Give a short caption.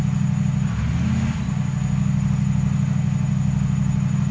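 Mercedes GTD race car's V8 engine idling while warming up.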